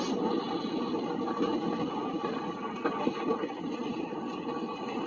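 Outdoor ambience from the soundtrack of news footage of a swamp sinkhole, played back over a video call: a steady, rough rushing-and-scraping noise with a faint hum in it.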